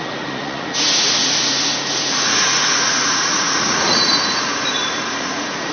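New York subway train noise in the station: a sudden loud hissing rush of the train along the track starts about half a second in and carries on, with faint high wheel squeals near the middle, over a steady low station hum.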